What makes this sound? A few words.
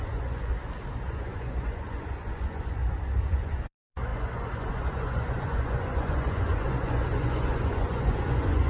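traffic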